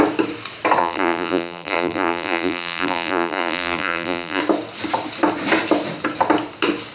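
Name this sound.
spatula stirring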